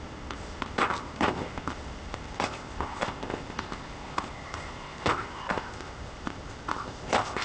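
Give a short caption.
Tennis ball being hit with a racket against a practice wall: a run of sharp pops from racket strikes and the ball hitting the wall, irregularly spaced and often in quick pairs.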